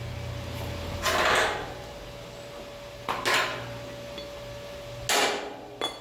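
Arc welder struck against steel plate in three short crackling bursts that fail to hold a steady arc, over a steady electrical hum. The amperage is set too low for the thicker steel.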